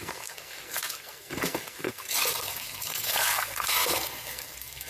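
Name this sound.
water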